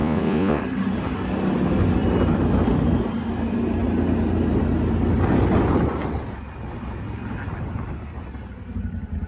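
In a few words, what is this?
ATV engine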